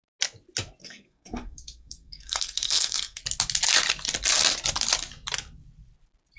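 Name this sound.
card pack wrapper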